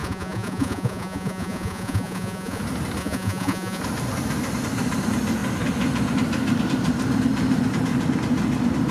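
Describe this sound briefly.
Miniature steam locomotive hauling a passenger train on ground-level track.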